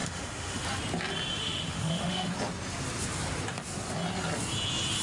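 Steady street traffic noise, with a few sharp knocks of a metal paddle against a large aluminium pot as thick haleem is stirred.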